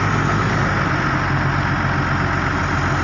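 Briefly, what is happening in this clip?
Hino FG 235 Ti crane truck's turbo-diesel engine running steadily while driving the HMF 1800 knuckle-boom crane's hydraulics as the boom is worked from the side levers. The engine note shifts several times as the controls are operated, and a steady high whine sits over it.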